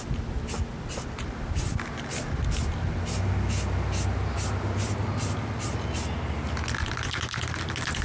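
Aerosol spray paint can sprayed in short hissing bursts, about two or three a second. Near the end, a denser rustling crunch of footsteps on dry grass.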